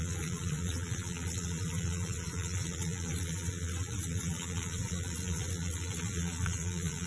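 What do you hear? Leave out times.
Oil sizzling steadily as breaded pork cutlets (tonkatsu) deep-fry in a wok, with a steady low hum underneath.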